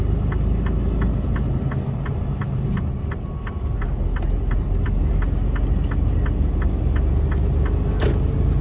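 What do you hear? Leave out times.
Inside a Mercedes-Benz Actros truck cab, the diesel engine is running on the move with a steady low drone, and its note rises as the truck pulls away.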